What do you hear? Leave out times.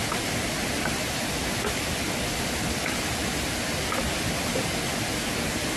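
Steady rushing of a waterfall, an even hiss of falling water.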